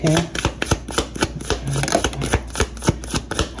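Tarot deck being shuffled by hand: an irregular run of sharp card taps and slaps, several a second.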